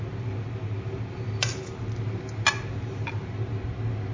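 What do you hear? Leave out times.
Four short clinks and rustles as fried onions and almonds are scattered over rice in a glass baking dish, over a steady low hum.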